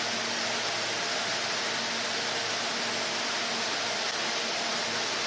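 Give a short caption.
Steady, loud machinery noise from a food-processing line, motors and conveyors running with a constant hum under a broad rush of noise.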